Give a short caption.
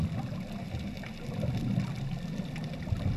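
Muffled underwater rumble picked up through a camera housing in shallow water.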